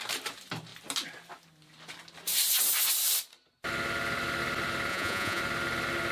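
An air compressor starts abruptly about three and a half seconds in and runs loud and steady with a motor hum, cutting off at the end. Just before it comes a short sharp hiss of compressed air, after a few handling clicks.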